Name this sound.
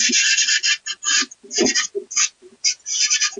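chalk on paper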